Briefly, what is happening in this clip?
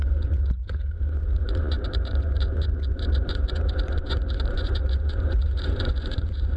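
Mountain bike rolling fast on a wet tarmac road, heard from a handlebar-mounted GoPro in its waterproof housing: a heavy, steady wind rumble on the microphone over the hiss of tyres on wet road.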